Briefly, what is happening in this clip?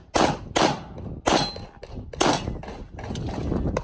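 Walther Q5 Steel Frame pistol fired in rapid strings, mostly quick pairs of shots.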